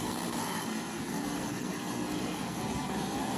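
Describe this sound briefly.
Racing kart engines running hard as several flat karts race on the track, a continuous buzzing drone that swells and eases as they pass.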